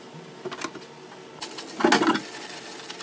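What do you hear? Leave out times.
Washing up at a stainless-steel sink.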